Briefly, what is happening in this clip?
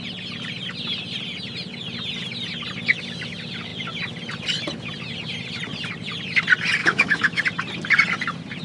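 A flock of young Jawa super (joper) crossbred chickens calling continuously, many high-pitched overlapping peeps and clucks.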